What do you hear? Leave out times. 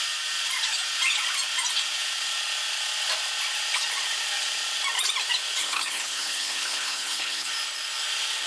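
Induma horizontal milling machine running under power feed, its single-point HSS fly cutter cutting a tooth slot into a solid brass blank: a steady, loud cutting hiss over a faint machine hum, with a couple of sharp ticks.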